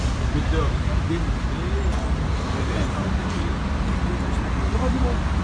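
Steady low rumble of road traffic, with faint, indistinct voices of people talking in the background.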